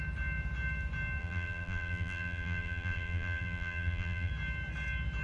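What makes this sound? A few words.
crossing bell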